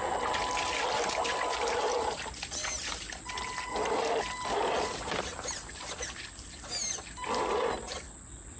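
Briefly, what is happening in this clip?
Scale RC pickup truck's electric motor and gears whining in repeated short bursts of throttle as it crawls over rocks in shallow water.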